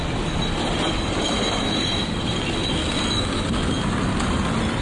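Rainy city street ambience: a steady low rumble of traffic and hiss over wet pavement, with faint high squealing tones about one and a half seconds in.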